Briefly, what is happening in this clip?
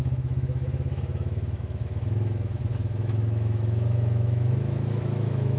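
Side-by-side off-road vehicle engine.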